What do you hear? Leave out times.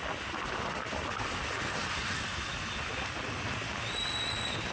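Street traffic heard while riding on a two-wheeler: steady engine and road noise with short vehicle horn toots.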